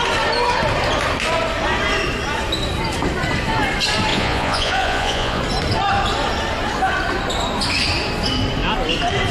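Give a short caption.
A basketball dribbled on a hardwood gym floor, repeated knocks, over the continuous chatter of a crowd of spectators echoing in the gym.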